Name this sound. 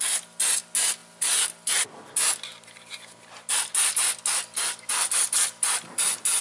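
aerosol spray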